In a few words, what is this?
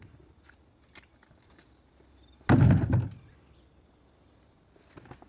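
thump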